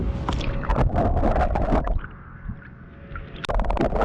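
Water sloshing and gurgling around a camera as it is dipped into a lake and held underwater, with a heavy low rumble and many small clicks. It goes quieter for about a second and a half in the middle, then loud again.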